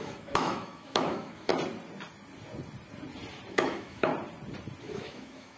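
Meat cleaver chopping goat meat on a wooden chopping block: a run of four sharp chops about half a second apart, a lighter one, then after a pause a few more chops.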